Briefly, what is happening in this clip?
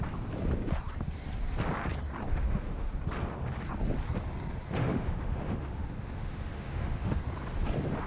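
Wind buffeting a helmet-mounted camera during a fast mountain-bike descent, over a continuous rumble of knobby tyres on dirt and gravel, with frequent short clatters as the bike hits roots, rocks and bumps.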